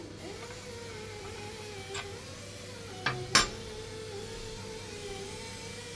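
A few sharp metal clinks as a steel spacer ring is worked off a differential shaft and tools are handled: a light one about two seconds in, then two louder ones about a second later, the last the loudest. A steady workshop hum runs underneath.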